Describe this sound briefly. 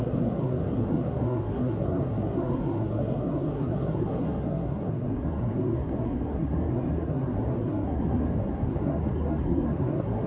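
Steady cabin noise of a Boeing 737-400 in cruise flight: the even drone of its CFM56-3 turbofans and the rush of air along the fuselage.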